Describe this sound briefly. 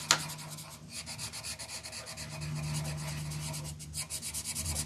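Coloured pencil shading on paper in a spiral-bound colouring book.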